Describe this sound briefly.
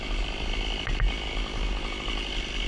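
Rope being wrapped and knotted around a palm trunk close to the microphone: irregular clicks, knocks and rubbing from rope, gloves and climbing hardware, over a steady high hiss.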